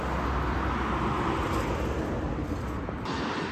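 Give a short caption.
Twin-engine jet airliners landing: a steady loud rush of jet engine noise as each one touches down.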